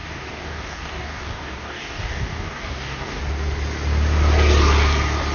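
A motor vehicle passes on a wet road: its low engine rumble and the hiss of tyres on the wet asphalt swell to a peak about four to five seconds in, then ease off.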